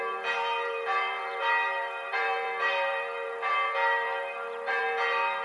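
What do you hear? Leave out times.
Church bells pealing: several bells of different pitch struck one after another at an uneven pace, each ringing on and overlapping the next.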